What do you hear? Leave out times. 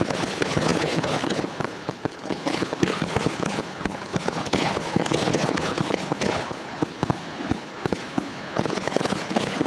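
Fireworks display: aerial shells bursting in a rapid, unbroken barrage of bangs and crackling.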